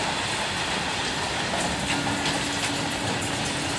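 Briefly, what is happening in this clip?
Freight train of covered goods wagons passing close by: steady rumble and rattle of the wagons' wheels on the rails.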